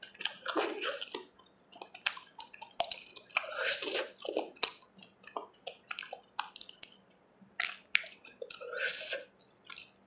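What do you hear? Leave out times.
Close-up eating sounds of chole with puri eaten by hand: chewing and wet mouth smacks, with short irregular clicks scattered throughout.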